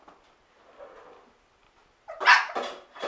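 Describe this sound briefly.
Shih Tzu puppy yapping.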